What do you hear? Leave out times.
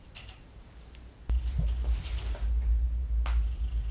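Canon 700D/T5i kit lens's autofocus motor hunting for focus, heard through the camera: faint scattered ticks and whirs.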